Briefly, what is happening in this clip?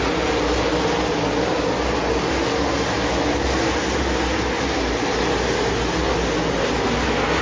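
A pack of dirt late model race cars running at speed around a dirt oval: a loud, continuous, blended engine noise from several V8s with no gaps, heard from the grandstand.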